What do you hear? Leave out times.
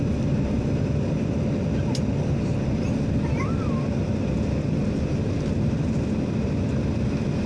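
Airliner cabin noise heard from a window seat during the descent.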